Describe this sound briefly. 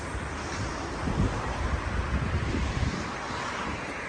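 Street traffic noise: a steady rumble of road traffic.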